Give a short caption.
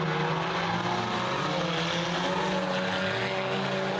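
A pack of dirt-track race cars (U-Car class) running at speed, several engines at high revs sounding at once, their pitch rising and falling as the cars go round and pass by.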